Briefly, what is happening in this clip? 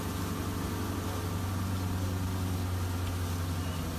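A boat's engine running steadily under way, a low even hum, over a constant hiss of wind and water from the moving hull.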